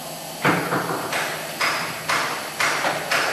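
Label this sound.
hammer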